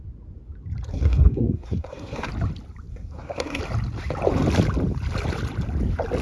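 Wind gusting across the microphone, starting about half a second in as an irregular rushing buffet with low rumbles.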